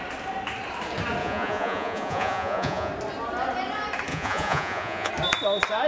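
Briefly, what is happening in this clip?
Volleyball rally echoing in a gymnasium: the ball is struck and hits the floor several times, over players and spectators shouting and cheering.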